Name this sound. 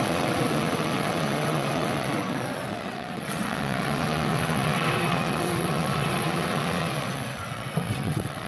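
wheel loader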